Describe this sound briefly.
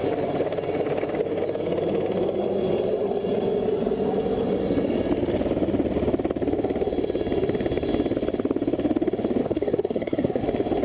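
Helicopter flying low overhead carrying a slung water bucket.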